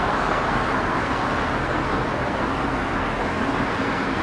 Soundscapes > Nature
Continuous traffic noise with multiple cars driving in the background.
noise, vehicles, road, ambience, traffic, city, street, cars